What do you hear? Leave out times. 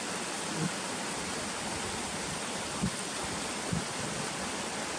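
Rushing water of a mountain stream, a steady even rush, with a few faint knocks now and then.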